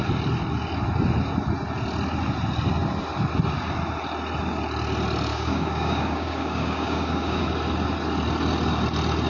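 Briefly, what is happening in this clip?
Sonalika DI-50 RX tractor's diesel engine running steadily as it pulls a rotary tiller through flooded paddy, with water and mud churning.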